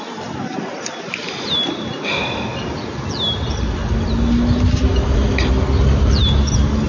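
A bird calling over and over: a short, high whistle that drops in pitch and then levels off, heard about four times. A low rumble on the microphone runs under it from partway through.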